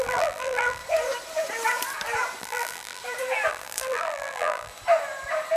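A pack of beagles baying while trailing game through the brush. Several dogs give tongue at once in short, overlapping cries that run on without a break.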